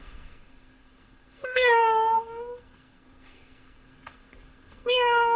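A cat meowing twice, about three seconds apart. The two meows match in shape and length, each just under a second: a recorded meow played by a live-stream super-sticker alert.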